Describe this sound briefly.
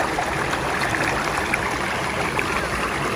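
Valley stream flowing over rocks: a steady rushing of water.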